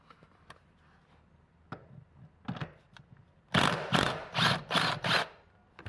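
Impact gun with a 16 mm socket hammering at a car seat-rail bolt in five short, loud bursts over under two seconds, loosening the bolt. A few light clicks and knocks come before and after.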